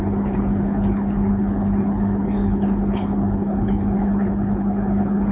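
Steady low machine hum with one constant tone, unchanged throughout, with a few faint light clicks about half a second in and around two and a half seconds in.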